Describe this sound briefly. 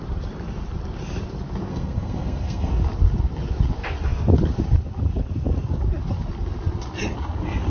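Wind buffeting the microphone outdoors: a loud, uneven low rumble.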